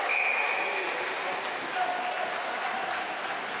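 A referee's whistle blows once, a short steady shrill note, a fraction of a second in, stopping play. Underneath is hockey-rink ambience with a few light stick or skate knocks and indistinct voices.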